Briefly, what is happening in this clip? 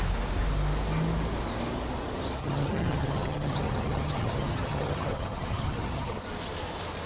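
Outdoor garden ambience with a small bird giving a string of short, high chirps, over a low steady rumble.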